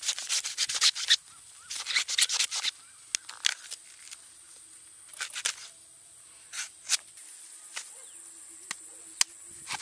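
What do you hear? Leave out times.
A large knife chopping and scraping into palmyra palm fruits: sharp single cuts scattered throughout, and three bursts of rapid scraping, slicing noise where the blade works through the fibrous husk and flesh.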